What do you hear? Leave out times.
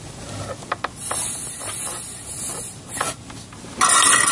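Small metal clinks and rustles of wire and soldering tools being handled on a work surface.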